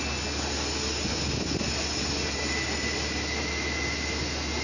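Right-angle milling head of a CNC drilling machine cutting along the edge of a metal plate: a steady, loud machining noise with a constant high whine and a low hum underneath.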